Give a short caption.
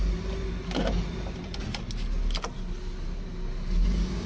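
Scattered sharp clicks and knocks of hands handling the plastic fuse and relay box of a dump truck, over a low steady rumble.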